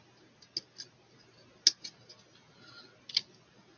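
Light clicks and taps of plastic model-kit parts and a sprue being handled and set down on a table, about half a dozen in all, the sharpest just before two seconds in and just past three seconds.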